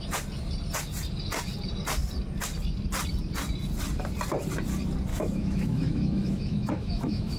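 A series of sharp taps or knocks, about two a second at first, then fewer and uneven after the middle, over a steady low rumble.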